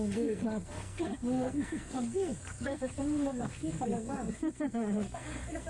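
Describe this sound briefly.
Several people talking in short, lively phrases, with a steady high hiss underneath.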